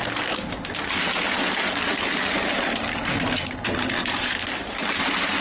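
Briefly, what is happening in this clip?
Plastic bags and snack packaging rustling and crinkling as they are handled, in long irregular stretches broken by a few short pauses.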